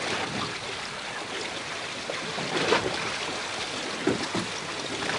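Steady wind and sea noise aboard a boat, with a brief knock or rustle about three seconds in.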